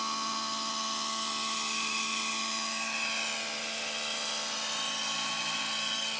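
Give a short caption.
Align T-Rex 700N nitro RC helicopter's glow engine and rotor spooling up.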